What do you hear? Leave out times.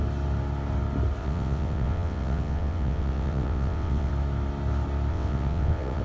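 A small open boat's motor runs with a steady hum at cruising speed.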